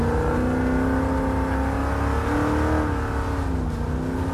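Holden Torana SS's 355 stroker V8 pulling hard under acceleration, heard from inside the cabin. The loud engine note climbs in pitch, dips briefly about three seconds in, then climbs again.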